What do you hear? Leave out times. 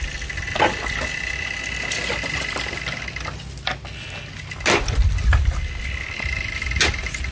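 Dry wooden poles knocking against each other as they are picked up and gathered by hand: a few sharp separate knocks.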